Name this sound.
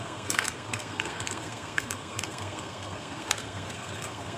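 clicks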